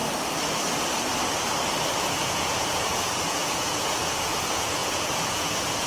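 Rice-flour batter pancake sizzling steadily in a hot iron pan, an even hiss with no breaks.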